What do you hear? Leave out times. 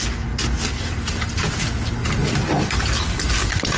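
A spoon beating a liquid mixture of raw eggs, powder and fish jelly by hand in a plastic bucket: rapid, continuous clicking and scraping of the utensil against the plastic sides and bottom.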